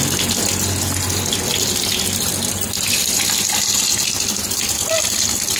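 Water trickling and dripping down through a wire birdcage, a faint steady splashing with small drip ticks.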